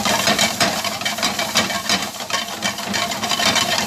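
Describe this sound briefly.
Chicken gizzards sizzling in a frying pan with a little oil.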